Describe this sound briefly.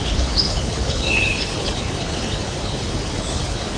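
Several small songbirds chirping and trilling, many short high phrases scattered throughout, over a faint steady background hiss.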